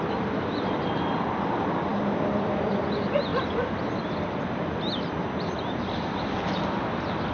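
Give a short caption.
Seoul Subway Line 4 electric commuter train running on the line, its wheels clattering over the rail joints.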